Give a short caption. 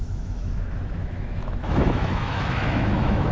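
Chevy 3500 pickup pulling away slowly, its engine a low, steady rumble heard from inside the cab.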